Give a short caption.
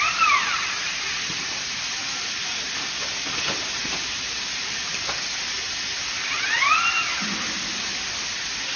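Industrial robot servo drives whining up and back down in pitch each time an ABB robot arm makes a move, a few times, over a steady hiss in the cell.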